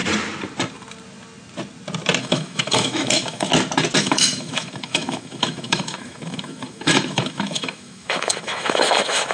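Irregular light clicks and knocks of a Nerf blaster's plastic parts being handled and fitted back together by hand, with a short rustle near the end.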